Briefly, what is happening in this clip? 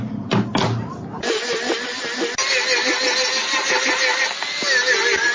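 A few sharp wooden knocks as boards are handled on a workbench.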